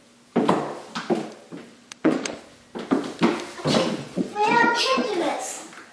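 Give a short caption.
A girl's voice talking, high-pitched at times, with the clicks of heeled shoes on a hardwood floor.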